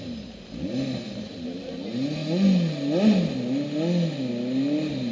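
Race car engine revving, its pitch rising and falling again and again as the car works through a hairpin.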